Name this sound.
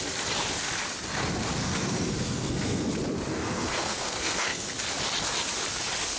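wind noise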